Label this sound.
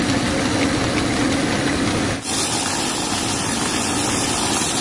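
wood lathe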